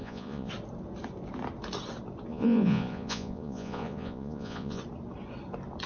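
Biting into and chewing kernels of corn on the cob: many short, crisp clicks of teeth and mouth. About two and a half seconds in, a brief hum from the eater, falling in pitch, is the loudest sound.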